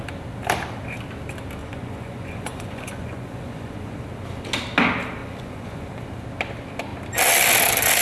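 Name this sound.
ratchet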